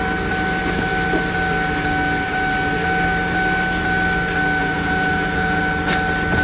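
A steady machine hum with a constant high whine, unchanging throughout, and a few light knocks near the end.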